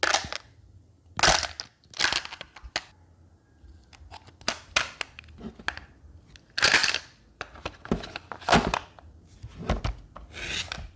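Hard plastic clicking, knocking and scraping as the plastic water tray of a mini fan humidifier is handled and fitted to the fan's base. The sharp clicks come irregularly, with several louder scrapes among them.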